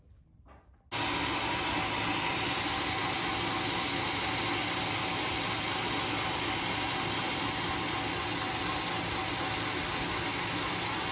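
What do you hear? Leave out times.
Band sawmill blade sawing lengthwise through a large teak log.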